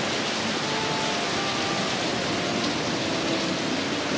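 Steady rain falling a little harder, an even hiss with no breaks.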